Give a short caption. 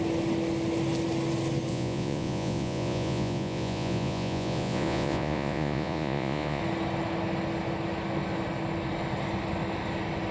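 Fendt 939 Vario tractor's six-cylinder diesel engine running steadily as it hauls a loaded four-axle silage dumper past and away across the field, gradually growing fainter.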